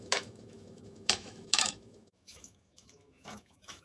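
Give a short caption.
A knife slicing a green pepper on a plastic cutting board, giving irregular sharp taps over a steady low hum.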